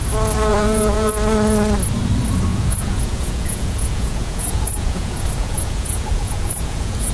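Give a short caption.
Insect sounds.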